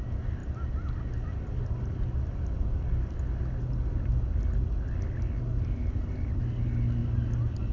Sydney Olympic Park, NSW, Australia - By the pier
I came here with Environmental Scientist/Mosquito Specialist/Sound Artist Cameron Webb (aka Seaworthy) who normally works in this area who . And we did a little recording :)
Recorded with a pair of Usi's (Primo EM172's) into an Olmypus LS-5.